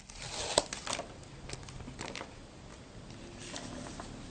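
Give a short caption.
Plastic packaging film around a round mouse pad being pulled open and crinkled by hand.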